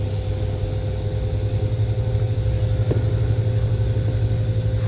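Steady low hum of a heating system's running circulating pumps, with a faint click about three seconds in.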